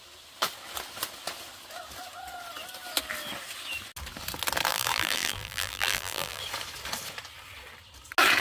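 Dry leaves rustling and tearing in two loud bursts, about four and a half seconds in and again near the end, with a few sharp snaps earlier. A chicken gives a brief call about two and a half seconds in.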